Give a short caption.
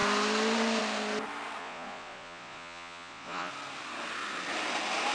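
Talbot Sunbeam rally car's Vauxhall 16-valve four-cylinder engine driven hard, its revs climbing and dropping again and again through gear changes.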